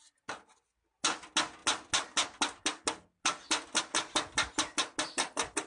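Rapid hammer strikes on the sheet metal of a tin oil can, about four a second, with a short pause about halfway through.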